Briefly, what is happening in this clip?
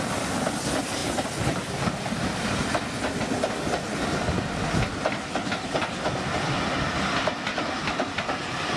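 Steam-hauled passenger train passing close by, the coach wheels clicking over the rail joints under a steady hiss of heavy rain and wind.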